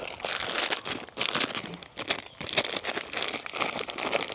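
Plastic snack wrapper crinkling with irregular crackles as it is handled and opened.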